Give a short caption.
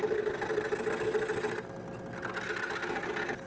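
Craftsman scroll saw running.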